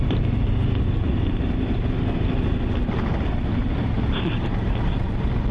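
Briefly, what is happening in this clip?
Kawasaki Versys 650 parallel-twin engine running steadily while riding a dirt track, heard from on the bike with wind and road noise.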